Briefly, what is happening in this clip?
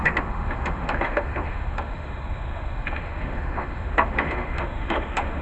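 Irregular metal clicks and taps of a wrench on the 9/16 fitting of a power steering high-pressure hose as it is given its final tightening.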